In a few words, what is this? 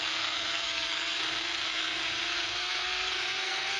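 electric chainsaw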